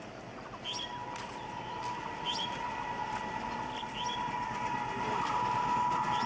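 ALCO-built WDM-3A diesel locomotive hauling a passenger express as it approaches, growing steadily louder, with a steady high-pitched tone setting in about a second in. Birds chirp briefly now and then.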